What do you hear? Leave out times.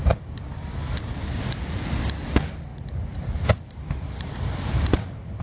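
Aerial fireworks shells bursting.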